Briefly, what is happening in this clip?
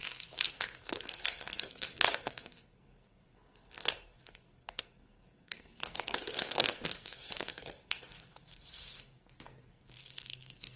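Wrapper of a Cadbury Dairy Milk Silk chocolate bar crinkling and tearing as it is handled and opened, in bursts with short pauses.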